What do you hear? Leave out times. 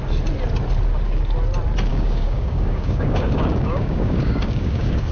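Wind buffeting the microphone, a heavy steady rumble throughout, with faint voices in the background.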